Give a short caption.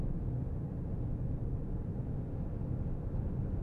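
A car driving.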